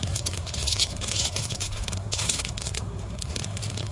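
Clear plastic packaging of a comb set crinkling as it is handled, in irregular crackles over a steady low hum.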